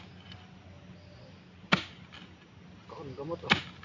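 Two sharp chopping strikes, evenly paced about a second and three-quarters apart, each a short hard hit. A faint voice is heard briefly just before the second.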